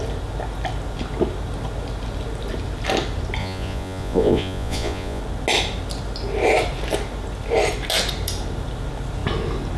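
A person sipping and slurping broth from a paper noodle cup, with scattered small mouth clicks and gulps, mostly between about three and eight and a half seconds in. The sounds are faint and irregular.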